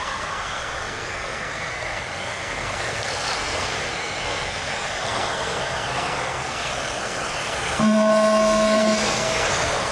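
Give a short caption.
Radio-controlled cars racing on a dirt oval: a continuous whine and tyre hiss that swells and fades as the cars pass.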